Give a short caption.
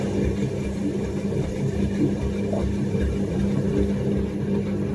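Whirlpool FL5090/A front-loading washing machine's drain pump running with a steady hum, pumping the wash water out of the drum.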